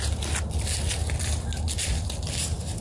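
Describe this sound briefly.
Irregular crinkling and rustling of a paper sky lantern being handled.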